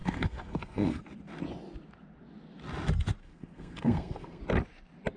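Irregular footsteps and clothing rustle of a person walking on grass, with a sharper knock about two and a half seconds in.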